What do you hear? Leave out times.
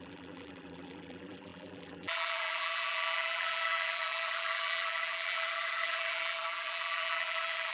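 Wood-Mizer band sawmill's blade cutting steadily through a squared log, a loud, even whine with a constant tone.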